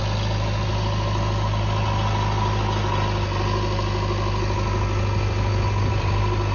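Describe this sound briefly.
JCB 3DX Xtra backhoe loader's diesel engine running steadily with a low, even drone, as the machine pushes large boulders with its front loader bucket.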